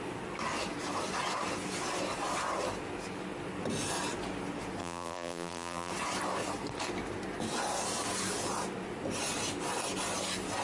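A spatula scraping and stirring a thick semolina and coconut paste around a non-stick frying pan in repeated strokes, about one or two a second, with one sharp tap against the pan about six and a half seconds in. The paste is being stirred without a break over low heat so that it doesn't clump.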